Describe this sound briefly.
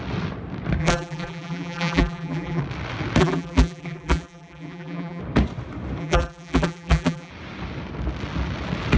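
Aerial fireworks display: dozens of shell bursts banging in quick, irregular succession over a continuous low rumble of further bursts.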